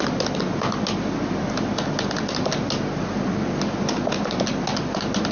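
Keys being pressed on a handheld calculator: a run of light, irregular clicks, several a second.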